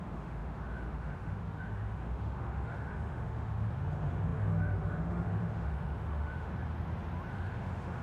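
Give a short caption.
Canada goose honking faintly several times over a steady low rumble of city traffic.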